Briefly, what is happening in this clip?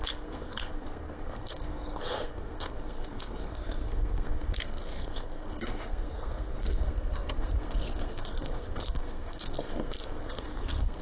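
A person chewing and biting mouthfuls of rice and vegetables eaten by hand, with many small crunches and clicks throughout.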